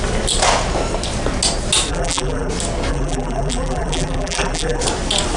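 Casino ambience: gaming chips clicking and clattering in short, irregular bursts over a low background murmur.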